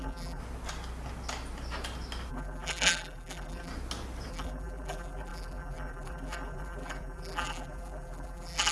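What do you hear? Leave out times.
Light metallic clicks and taps from bolts and parts being handled and set in by hand on a 5L40E transmission valve body.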